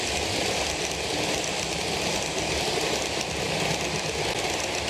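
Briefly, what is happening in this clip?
OO gauge model passenger train running on the track close by, a steady rattling rush of its wheels on the rails.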